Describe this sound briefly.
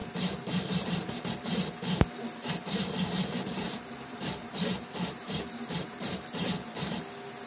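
3D printer stepper motors whirring in quick short bursts as the tilted 5-axis printhead lays down a small part, over the steady whir of the printhead's cooling fans.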